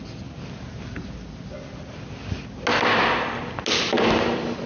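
Whiteboard marker handling: after a quiet start, a sharp knock with a short scraping tail about three seconds in, then two more quick knocks near four seconds in, the last also trailing into a brief scrape.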